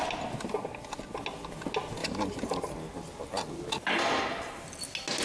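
Metal-on-metal clanks and light clicks from hands and a small hand tool working over the bare crankshaft of a G4KE 2.4 petrol engine block. A loud ringing clank comes at the start and another about three and a half seconds in, with quick light ticks between them.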